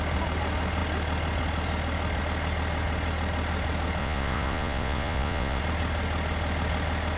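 SUV engine idling steadily, a low even hum that doesn't change.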